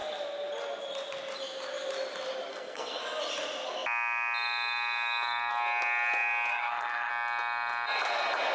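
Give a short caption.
Indoor basketball game: a ball bouncing on a hardwood gym floor, sneakers squeaking and players calling out.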